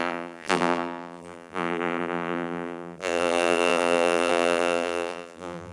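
Small metal lathe running while a die in a tailstock die holder cuts a thread onto a metal rod. There is a sharp metallic knock near the start.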